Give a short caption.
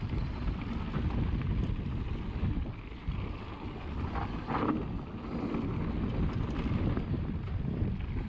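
Wind buffeting the microphone during a fast mountain-bike descent on a dirt forest singletrack, with tyre noise and occasional knocks and rattles from the bike over bumps.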